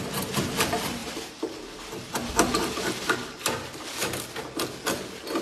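Long swiftlet-nest harvesting pole scraping and knocking against the wooden nesting planks as a nest is prised loose: a run of irregular scrapes and sharp wooden knocks.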